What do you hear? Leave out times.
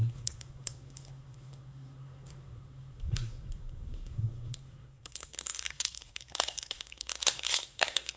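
Fingertips scratching and tapping on the metal mesh grille of a Blue Yeti microphone: a dense run of crackly clicks and scratches over a low steady hum.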